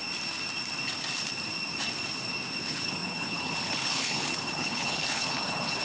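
Dry fallen leaves crackling and rustling under a northern pig-tailed macaque's feet as it walks, with a louder rustle about three and a half seconds in. Behind it run a steady high-pitched whine and a low rumble of background noise.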